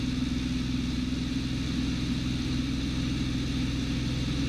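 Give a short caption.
Cessna 210's flat-six piston engine and propeller running at climb power, a steady drone heard from inside the cabin.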